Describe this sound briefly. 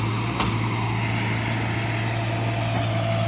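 Mini crawler excavator's small diesel engine running steadily as the machine tracks and works, with a few short knocks.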